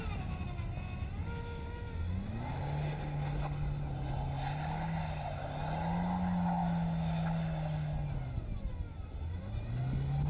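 Nissan Note's engine revving as the car slides in loops on snow, its pitch climbing, holding, dropping and climbing again. A hiss of tyres churning through snow comes in about halfway through.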